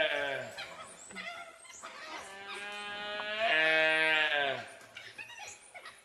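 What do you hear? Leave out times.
Gaur calf bawling in distress while dholes attack it.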